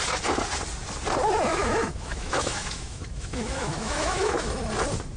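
Zipper on an ice-fishing tent's door being pulled shut in several rough pulls, with the tent fabric rustling.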